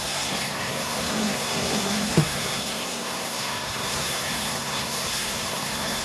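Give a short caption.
An 18V cordless drill spinning a scrub brush against a plastic truck door panel.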